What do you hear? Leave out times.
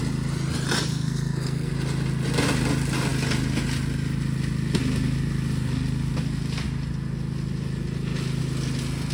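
Rabbit Mower RM983X ride-on brush mower running under load.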